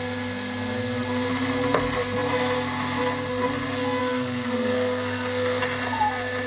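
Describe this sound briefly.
CNC router spindle running with a small end mill cutting into a brass plate: a steady high-pitched whine with a constant mechanical hum beneath, and fainter tones rising and falling as the cutter moves along its path.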